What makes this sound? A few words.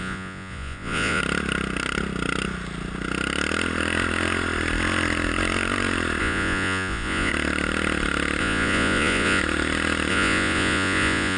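motorcycle engine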